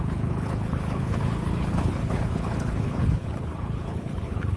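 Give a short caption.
Small motorcycle engine running steadily while the bike is ridden.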